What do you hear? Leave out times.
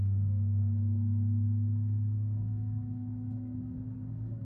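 Airliner's jet engines heard from inside the cabin: a deep rumble under a whine that rises slowly and steadily in pitch as the engines spool up for takeoff.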